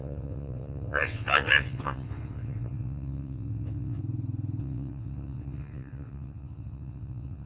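A puppy yapping about four times in quick succession over a low, steady, pulsing rumble that fades out near the end.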